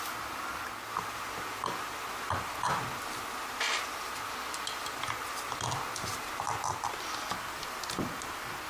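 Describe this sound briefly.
Small metal parts of a Wilwood six-piston brake caliper clicking and clinking on a workbench as its pad retaining pins are pulled with pliers and the brake pads are fitted: irregular sharp clicks and taps, a few much louder than the rest.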